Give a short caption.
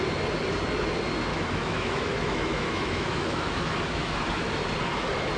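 Steady rushing noise of water circulating and aerating in live-fish tanks, with a faint steady high whine.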